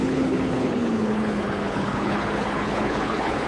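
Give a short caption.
Lorry with a drawbar trailer driving through a slow turn: a steady diesel engine hum with road noise.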